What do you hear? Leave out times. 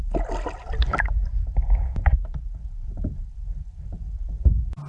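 Muffled water sloshing and gurgling around a camera dipped in the lake.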